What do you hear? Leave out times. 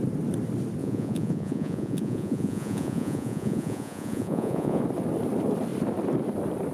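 Strong wind buffeting the microphone over choppy lake waves splashing against sand-filled wire-mesh flood barriers.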